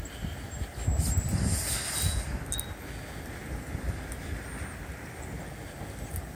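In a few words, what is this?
train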